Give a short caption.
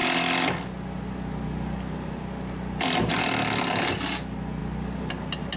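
Battery-powered impact driver driving self-tapping screws into an 18-gauge steel channel.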